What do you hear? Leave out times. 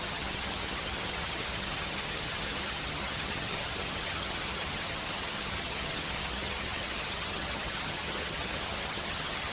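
Steady hiss with a low, even hum underneath and no other sound: noise from the audio feed with no program sound on it.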